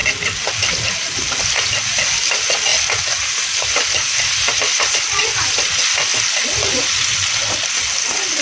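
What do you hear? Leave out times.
Onion, garlic and tomato sizzling in oil in a wok, with a steady hiss, while a ladle stirs them, scraping and clicking sharply against the pan many times.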